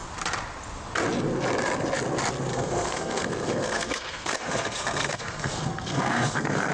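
Skateboard wheels rolling on an asphalt road. There is a sharp clack about a second in as the rolling begins, and two more sharp clacks of the board a little past four seconds in.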